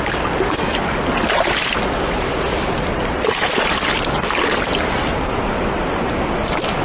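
Several short splashes as a hooked trout is grabbed by hand in shallow river water, the loudest near the middle, over the steady rush of the river.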